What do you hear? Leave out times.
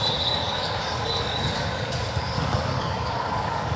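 Volleyball rally in a large indoor sports hall: volleyballs being struck and bouncing, with a few sharp smacks over a steady din of voices and movement.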